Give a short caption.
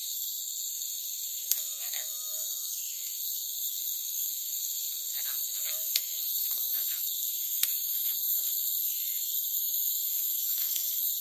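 Steady, high-pitched forest insect chorus droning without a break, with a few sharp clicks from fishing tackle being handled.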